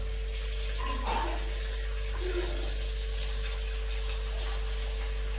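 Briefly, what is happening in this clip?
Kitchen tap running steadily while chopped vegetables are rinsed by hand in a steel bowl.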